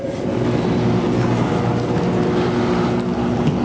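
A steady motor-like hum with several low held tones. It sets in about half a second in and runs until just before the end.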